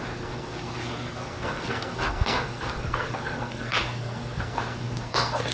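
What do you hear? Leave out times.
A dog panting.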